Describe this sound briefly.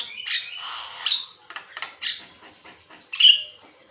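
Javan myna singing in long, almost unbroken bouts: a fast, varied run of whistled notes mixed with clicks and harsh squawky calls, phrase after phrase with only brief breaks.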